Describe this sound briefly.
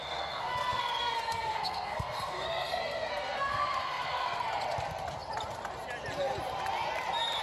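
Volleyball rally: the ball is struck and bounces a few times, sharp single hits, while players and spectators call out and chatter.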